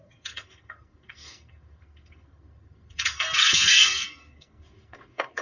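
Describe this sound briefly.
A dove cooing over and over in short repeated calls, with scattered metallic clicks and knocks of hand tools and hardware.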